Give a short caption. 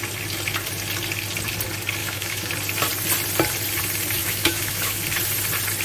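Onions and tomato sauce sizzling steadily in a clay tajine, with fine crackling.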